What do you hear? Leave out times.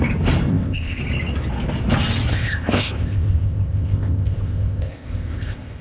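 Freight wagon wheels rolling over jointed track.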